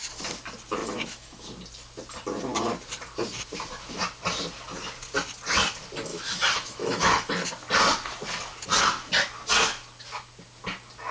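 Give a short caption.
Jack Russell terrier and springer spaniel play fighting: playful dog growling, broken by irregular scuffling and scrabbling on a shaggy blanket.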